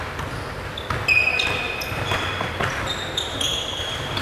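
Sneakers squeaking in short high-pitched chirps on a gym floor, with several sharp thuds of balls bouncing or hitting, mostly from about a second in.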